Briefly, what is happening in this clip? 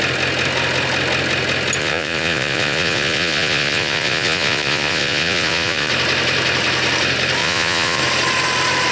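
An engine idles steadily throughout.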